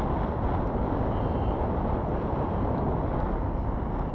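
Strong wind buffeting the microphone: a loud, steady, low rumble.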